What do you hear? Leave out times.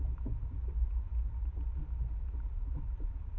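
A steady low rumble throughout.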